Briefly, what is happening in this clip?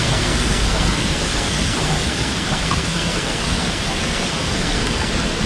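Shallow babbling brook running over a stony bed: a steady rush of water with small splashes and gurgles.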